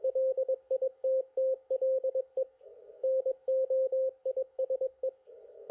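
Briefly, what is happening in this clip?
Morse code on an HF ham radio transceiver: a single mid-pitched tone keyed on and off in dots and dashes throughout, with a soft hiss of band noise in the gaps between characters.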